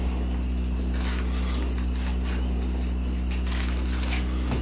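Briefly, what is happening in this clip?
A steady low electrical hum, with faint scattered scrapes and clicks of a fillet knife cutting along a fish on a wooden table.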